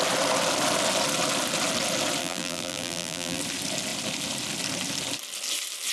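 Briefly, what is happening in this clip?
Mapo tofu sauce sizzling and bubbling in a frying pan while a spatula stirs it, with light scrapes and taps of the spatula against the pan. The sauce has just been thickened with starch slurry.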